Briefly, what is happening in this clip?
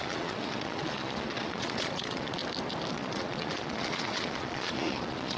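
Cat crunching dry kibble: a quick, irregular run of crisp crackles over a steady hiss.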